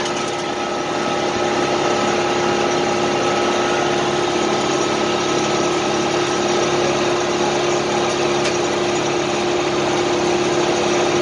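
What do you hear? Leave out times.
Tractor engine running steadily to power a circular sawmill on a test run, with a steady hum and a few held tones.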